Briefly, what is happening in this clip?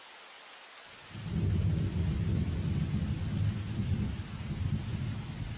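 Steady hiss of heavy rain.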